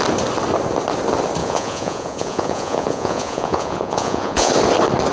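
Fireworks and firecrackers going off: a dense run of sharp bangs over steady crackling, with loud bursts right at the start and again about four and a half seconds in.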